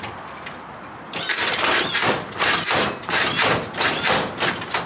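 Lowrider hydraulic suspension on a Chevrolet El Camino being worked from the switches. About a second in, a loud run of irregular squeaks and clunks starts as the front end moves.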